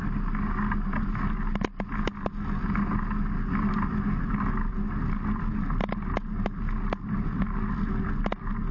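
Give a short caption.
Mountain bike ridden over a wet trail, heard through a camera mounted on the bike: a steady rumble and hiss of tyres and rain, with frequent sharp knocks and rattles as the bike jolts over bumps.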